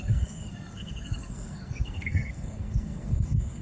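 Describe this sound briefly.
Birds chirping.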